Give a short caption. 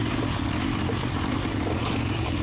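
ATV (quad bike) engine running steadily under way.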